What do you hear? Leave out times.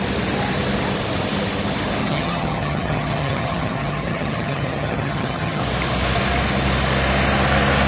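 Steady road noise of a convoy of pickup trucks, SUVs and cars driving past on a highway.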